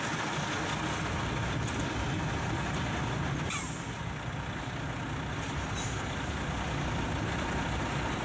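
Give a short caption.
Freight wagons rumbling and clattering over a level crossing.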